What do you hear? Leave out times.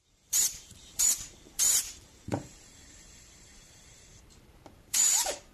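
Four short blasts of compressed air from a pistol-grip blow gun aimed into a stepper motor's shaft bearing, each a hiss with a thin whistle.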